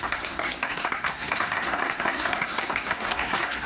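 Audience applauding: many hands clapping, starting suddenly.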